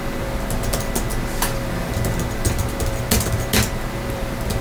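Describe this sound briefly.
Scattered sharp clicks and taps over a faint steady hum.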